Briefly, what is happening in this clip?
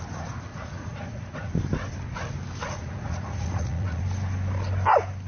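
Dogs playing.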